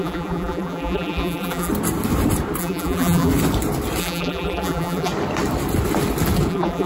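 Guinea pigs chewing lettuce and carrot and shuffling in hay, faint, with scattered small crunches and clicks, more of them in the second half.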